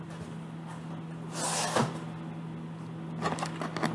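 Items being handled during an unboxing: a brief rustle of packaging about one and a half seconds in, then a quick run of light clicks and clatters near the end, over a steady low hum.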